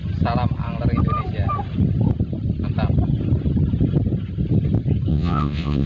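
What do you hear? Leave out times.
Wind rumbling hard on the microphone over a man's voice, with a few short honking, fowl-like calls mixed in.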